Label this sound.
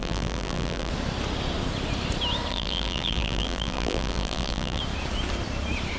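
birds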